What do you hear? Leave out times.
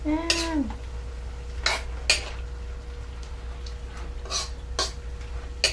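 A metal utensil stirring food in a wok, scraping and clinking against the pan.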